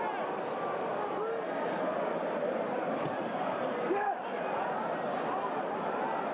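Football stadium crowd: a steady din of many voices, with individual shouts rising out of it.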